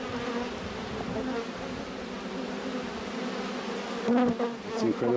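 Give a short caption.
A honeybee colony humming steadily from an open hive box, thousands of bees on the exposed frames. A few short knocks cut through the hum.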